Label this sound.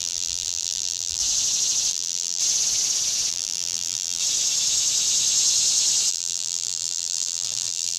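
cicada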